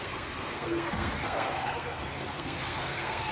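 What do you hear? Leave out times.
Electric 1/8-scale RC truggies racing on a dirt track: the motors whine briefly up and down in pitch as they accelerate and brake, over a steady background of tyre and track noise.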